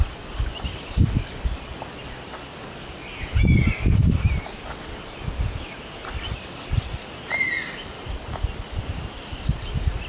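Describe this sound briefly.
A steady high-pitched drone of insects.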